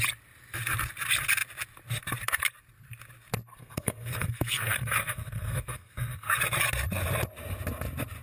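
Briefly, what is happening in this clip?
Wind rumbling on an action camera's microphone, mixed with knocks and scrapes as the camera moves against the steel frame of a bridge.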